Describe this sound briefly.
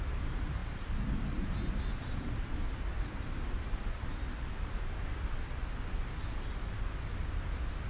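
Steady outdoor background noise with a low hum, with many short, high bird chirps scattered throughout.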